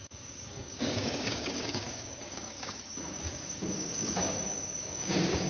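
Squeeze-type hose pump running as it transfers thick kimchi seasoning paste. Its steady mechanical running noise carries a constant high whine and gets louder about half a second in.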